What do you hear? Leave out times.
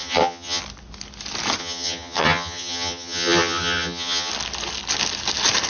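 Thin disposable plastic gloves crinkling as hands knead, pull apart and pack soft butter slime into plastic containers, with occasional sharp clicks and taps.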